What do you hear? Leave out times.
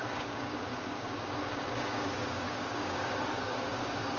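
Steady whirr of room ventilation, with scattered light clicks and taps as a gauge-cluster circuit board and its new stepper motors are handled and pressed into place.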